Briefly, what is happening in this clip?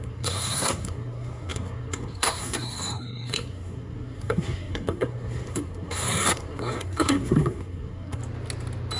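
A handheld power driver run in about a dozen short bursts, snugging valve cover bolts down one after another without fully tightening them. Light clicks of metal sound between the bursts over a steady low hum.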